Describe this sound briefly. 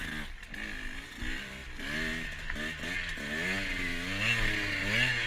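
KTM 125 two-stroke single-cylinder dirt bike engine revving hard and falling back over and over, its pitch climbing as it accelerates and dropping at each shift or throttle-off.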